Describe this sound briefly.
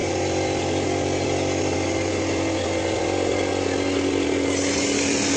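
A compressor-fed plaster hopper spray gun running.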